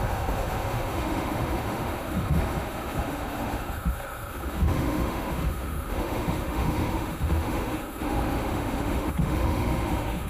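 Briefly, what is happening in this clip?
Car transporter lorry's diesel engine idling steadily, with irregular low thumps.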